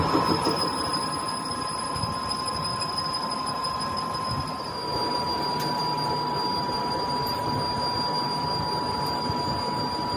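Metal lathe running, turning a metal workpiece for a compressor gas jacket. It is a steady rough machine noise carrying a high whine, which grows stronger about halfway through.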